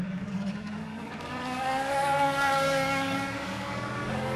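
Race car engines running on the circuit. One engine note grows to its loudest about two seconds in, its pitch easing down. A lower-pitched engine builds near the end as another car approaches.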